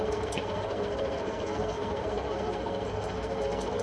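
Steady low background hum, machine-like, with a few faint ticks and no speech.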